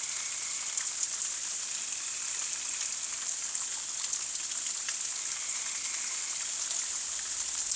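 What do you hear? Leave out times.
Steady rain pattering, with many fine drop ticks.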